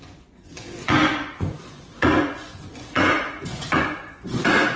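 Heavy stoneware crocks knocking as they are set down and shifted into place on the hardwood floor: five sharp clunks about a second apart, with a lighter knock after the first.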